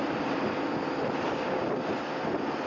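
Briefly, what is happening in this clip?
Boat engine running steadily under way, over a constant rush of wind and water.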